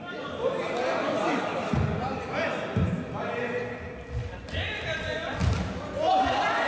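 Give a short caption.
Players' voices calling and talking in an echoing sports hall.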